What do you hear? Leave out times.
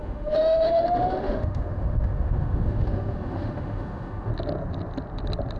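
Custom dual-motor 48 V electric scooter being ridden on a road: steady wind buffeting and tyre rumble.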